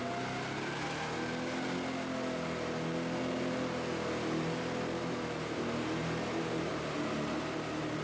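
Modified Jeep rock crawler's engine held at high revs under heavy load as it climbs a steep rock ledge with its tyres spinning. The pitch wavers a little and the sound cuts off suddenly at the end.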